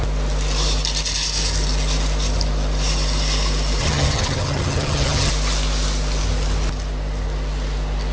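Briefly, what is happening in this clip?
Thin sago-flour and coconut-milk batter being stirred in an aluminium wok, with scraping and sloshing in three stretches over a steady low hum.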